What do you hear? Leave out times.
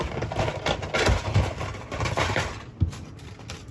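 Thin metal die-cutting dies clinking and rattling against each other as they are sorted by hand.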